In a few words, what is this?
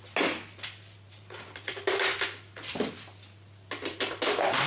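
metal parts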